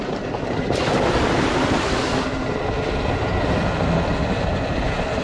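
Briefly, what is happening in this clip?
Volcon Grunt electric off-road motorcycle riding a rough, rocky trail: a steady electric motor whine over the rattle of tyres and chassis on stones. Several brief rushes of noise come as it splashes through puddles.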